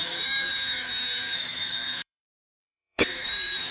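Small indoor RC helicopter's electric motor and rotors running with a steady high whine. About halfway through, the sound cuts out completely for about a second, then comes back with a click.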